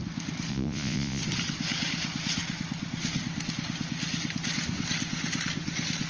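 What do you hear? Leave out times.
A small engine running steadily at idle, a rapid even pulsing hum, with scattered crackling over it.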